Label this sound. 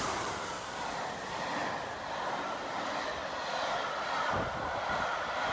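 steam train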